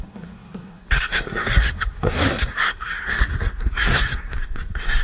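A hooked fish being fought and reeled in beside a small boat: irregular splashing and rattling start suddenly about a second in and keep on.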